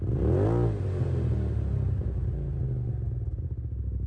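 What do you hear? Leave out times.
Polaris RZR Pro XP's turbocharged twin-cylinder engine running through a newly installed RJWC aluminium dual exhaust on its first run, idling steadily and blipped up in about four quick revs that each rise and fall back to idle.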